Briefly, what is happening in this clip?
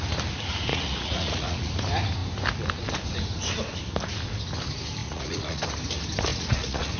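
Footsteps of a person walking on brick paving, irregular sharp taps over a steady low rumble.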